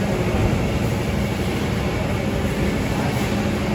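Automatic rollover car-wash gantry running around a car: a steady noise with a faint low hum under it.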